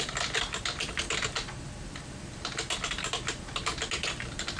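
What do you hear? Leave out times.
Typing on a computer keyboard: quick runs of key clicks broken by brief pauses, as a chat message is typed.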